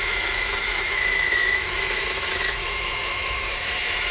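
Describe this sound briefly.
Kobalt 80V brushless cordless hedge trimmer running, its dual-action blades cutting brush.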